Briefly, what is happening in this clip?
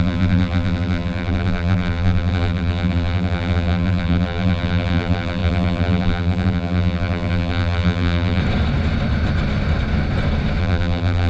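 A Yamaha FZ6 motorcycle's inline-four engine running at highway speed, under heavy wind rush on the microphone.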